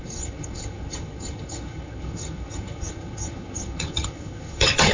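Dressmaker's scissors snipping through fabric, cutting a slit into a bodice piece: a run of faint, quick snips, about three or four a second, with one louder click near the end.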